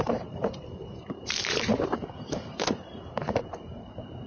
Water falling onde the floor.Free use
nature, work